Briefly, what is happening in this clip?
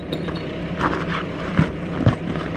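Glass bottles clinking and knocking.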